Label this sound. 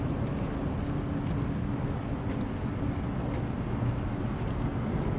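traffic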